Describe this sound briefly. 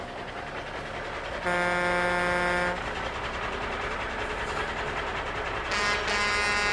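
Truck horn sounding over a continuous engine noise.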